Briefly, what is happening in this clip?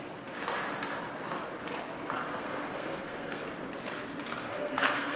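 Youth ice hockey play in a rink: repeated hard knocks and thumps of sticks and puck against the ice and boards, echoing in the hall.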